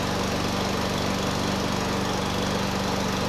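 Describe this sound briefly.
A push mower's 139cc engine is flash-started with fuel primed into its newly fitted carburetor.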